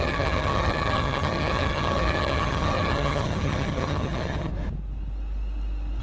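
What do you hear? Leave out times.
Virgin Trains Class 390 Pendolino electric train running through the station at speed: a loud rush of wheels on rail with a steady whine over it, and heavier rumble as the rear passes.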